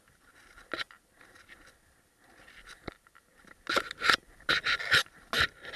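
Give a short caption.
Boston terrier panting rapidly, heard very close from a camera mounted on the dog's body. The quick breaths come in runs.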